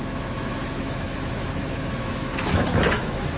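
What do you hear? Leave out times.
Garbage truck's automated side-loader arm (Labrie Automizer) lifting a wheeled trash cart, tipping it over the hopper and lowering it back to the curb, over the truck's steady running engine. Several sharp bangs punctuate the cycle, loudest around the dump as the cart knocks against the arm and hopper.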